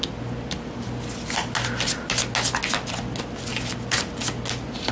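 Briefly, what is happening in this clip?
Tarot cards handled and shuffled by hand on a table.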